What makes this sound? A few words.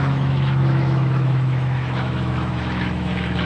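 engine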